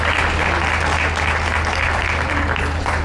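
Audience applauding, many hands clapping, dying down near the end. A steady low hum runs underneath.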